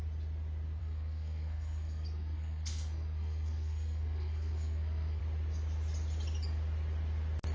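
A loud steady low hum throughout, with one short, sharp lovebird call about three seconds in and a few faint chirps later. The sound cuts out briefly near the end.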